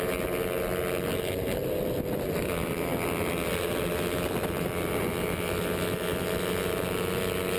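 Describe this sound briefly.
Motorcycle engine running steadily at cruising speed, heard from a camera mounted on the bike, with wind noise over the microphone.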